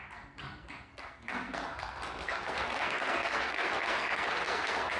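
Audience applauding: a few scattered claps, then a full round of clapping from about one and a half seconds in that holds steady.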